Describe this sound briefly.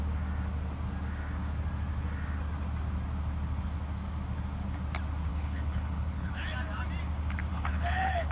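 Outdoor ambience on a cricket field: a steady low rumble that swells and eases a little, with faint, distant voices of players calling now and then.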